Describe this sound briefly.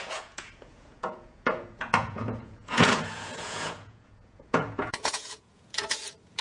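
Metal hand tools and sockets clinking and the plastic engine cover being handled as the top shroud comes off a Toro walk-behind mower's engine. It sounds as a string of sharp clicks and clanks.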